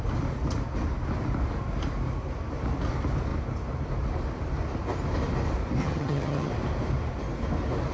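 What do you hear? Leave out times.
NYC Subway 3 train heard from inside a car, gathering speed out of a station on elevated track: a steady wheel-on-rail rumble with continual clickety-clack over the rail joints.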